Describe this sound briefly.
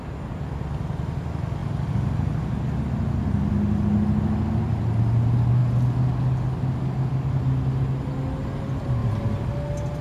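Diesel freight locomotives approaching with a steady low engine rumble that slowly grows.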